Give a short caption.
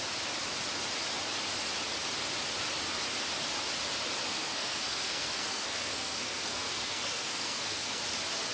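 Heavy rain falling steadily, with runoff pouring off a roof edge.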